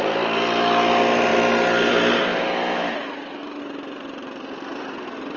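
Backpack leaf blower engine running steadily, then dropping to a quieter, lower running about two and a half seconds in.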